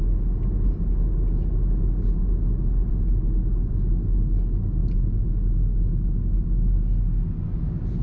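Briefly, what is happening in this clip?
Steady low rumble of a car driving, road and engine noise.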